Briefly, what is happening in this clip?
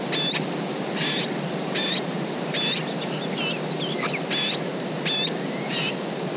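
Garden warblers at a nest with nestlings.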